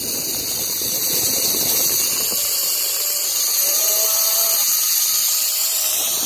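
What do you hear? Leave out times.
Zip line trolley whirring along the steel cable.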